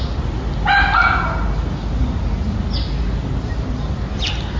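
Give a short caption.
An animal calling over and over.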